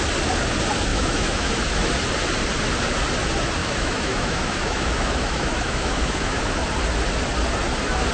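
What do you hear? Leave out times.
A cascade fountain's water pouring down a granite wall and splashing into the channel below: a steady, even rush of falling water.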